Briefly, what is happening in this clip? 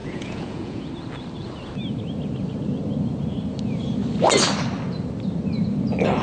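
Golf driver striking a ball off the tee.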